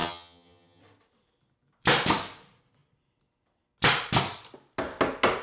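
Pneumatic brad nailer firing brads into the cabinet's plywood edge: sharp single shots and pairs with pauses between. Near the end comes a quicker run of sharp knocks, about five a second.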